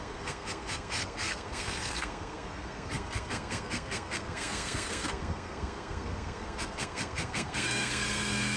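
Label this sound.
drill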